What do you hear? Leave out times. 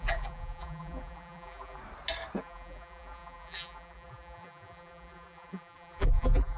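Handling noise of taking roof-rack crossbars off a Nissan Xterra and setting a metal roof basket onto the rack: rubbing and scraping with sharp knocks.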